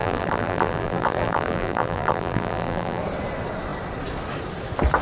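A celluloid table tennis ball bounced lightly before a serve. It makes a light, faint clicking: one click, then three quick pairs of clicks in the first two seconds or so, a pause while the ball is held still, and a few more clicks near the end.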